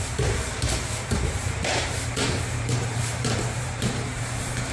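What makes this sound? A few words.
footsteps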